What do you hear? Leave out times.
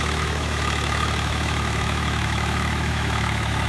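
Swaraj 744 FE tractor's three-cylinder diesel engine running steadily as it pulls a rotavator through a flooded paddy field.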